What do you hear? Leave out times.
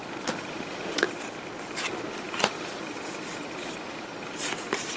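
Pokémon trading cards being handled in the hands, giving faint, scattered soft clicks and slides as the cards are shifted, with a faint steady high tone underneath.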